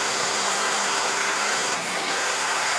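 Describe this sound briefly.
BMW E46 M3 race car's straight-six engine heard from inside the cockpit at racing speed.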